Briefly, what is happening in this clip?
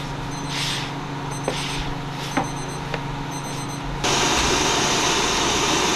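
Bakery kitchen sounds: a steady hum of ventilation and kitchen equipment.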